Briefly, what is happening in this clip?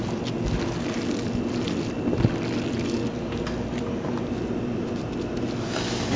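Wet squishing and small crackling clicks of chopped raw shrimp being kneaded and squeezed by gloved hands in a plastic food pan, over a steady low hum.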